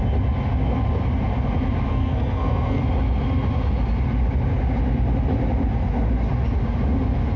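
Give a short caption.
Inside a State Railway of Thailand Red Line electric commuter train (Hitachi AT100) running on the elevated track: a steady low rumble of wheels and car.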